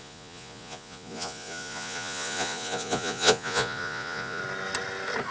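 Alpine CDA-9815J car CD receiver's disc mechanism loading and spinning up a disc: a couple of clicks, then a steady motor whine with several sharper clicks, cutting off abruptly near the end. The unit has been failing to read discs and making sounds the owner says it shouldn't.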